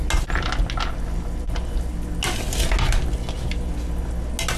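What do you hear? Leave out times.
Clear plastic salad servers tossing dressed pasta salad in a plastic bowl: irregular scraping and clicking of the servers against the bowl and the pasta.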